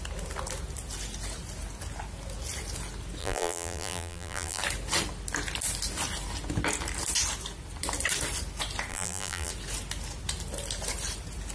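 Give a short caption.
Slime being squeezed and kneaded by hand, giving irregular sticky crackles and pops, a few of them louder than the rest.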